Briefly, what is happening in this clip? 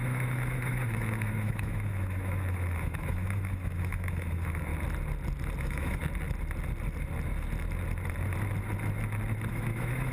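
Motocross race engine heard close up from an on-board camera, running hard with its pitch rising and falling as the rider works the throttle and gears through the corners, over a constant rush of wind and rattle.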